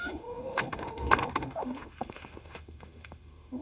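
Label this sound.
chicken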